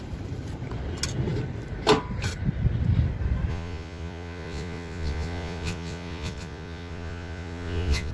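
Brass hand press being filled with a spoon and worked to squeeze out kurdai dough: scattered light metallic clicks and a brief squeak about one and a half seconds in, over a steady low rumble.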